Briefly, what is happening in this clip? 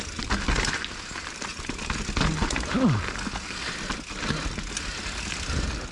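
Mountain bike riding down a dirt trail: a continuous rumble of tyres and bike over rough ground, with sharp knocks as it hits bumps and a few short falling squeals.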